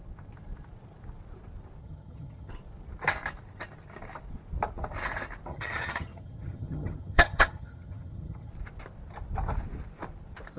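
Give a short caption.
Metal clicks, knocks and rattles from a Goodyear 2-ton hydraulic trolley jack being handled and pulled out from under a car.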